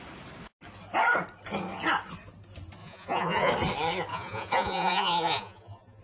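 Beagle puppy barking and growling: two short sharp barks about a second and one and a half seconds in, then two longer runs of rough, growly barking.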